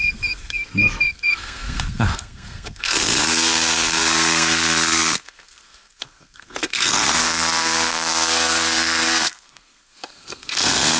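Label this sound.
power tool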